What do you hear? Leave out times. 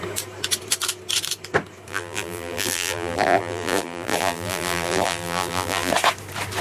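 Fork mixing grated zucchini batter in a plastic bowl.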